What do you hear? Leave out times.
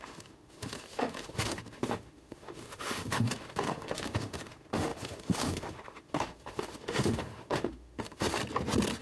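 Hands handling cardboard boxes and packaging on a table: irregular knocks and taps with bits of crinkling, broken by short quiet gaps.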